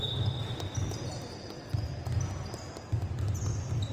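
Basketball being played on a wooden sports-hall court: the ball is dribbled and players' trainers thud and squeak on the floor as they run. Short high squeaks come and go throughout.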